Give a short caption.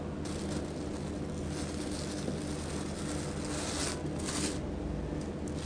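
Thin plastic freezer bag crinkling as it is folded around a portion of sliced cured beef.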